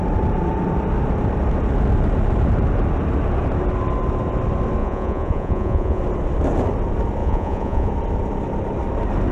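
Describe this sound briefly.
Kart engine running hard around the track, its pitch rising and falling with the throttle through the corners, over a steady loud low rumble.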